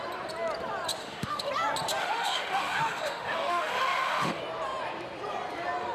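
Live basketball game sound in a gymnasium: a loud crowd with many overlapping voices, a basketball bouncing on the hardwood court several times, and sneakers squeaking as players run.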